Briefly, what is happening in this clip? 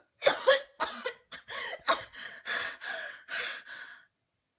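A young woman coughing hard and gasping for air.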